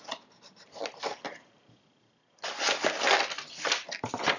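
Paper wrapping crinkling and rustling as it is folded back off the contents of a cardboard box, in scattered crackles at first, then louder and denser after a brief silent gap about halfway through.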